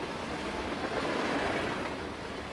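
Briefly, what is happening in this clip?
Freight train passing close by.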